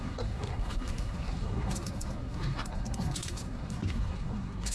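Small boat rocking on choppy water: water slaps and splashes against the hull over a low steady rumble, with scattered short knocks and rattles.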